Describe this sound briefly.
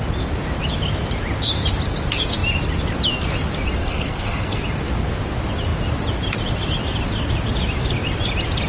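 Several songbirds singing on and off, short chirps and rapid trills, over a low steady background noise.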